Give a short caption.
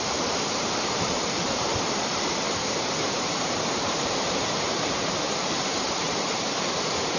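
Rushing water.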